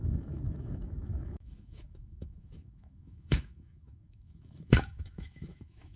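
Wind buffeting the microphone with a low rumble, cutting off abruptly about one and a half seconds in. Then it is much quieter, with two sharp knocks about a second and a half apart; the second is the loudest, and a few faint ticks come between and after them.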